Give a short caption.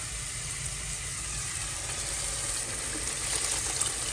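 Chili paste sizzling in oil in a pot while tamarind water is poured into it: a steady wet sizzle.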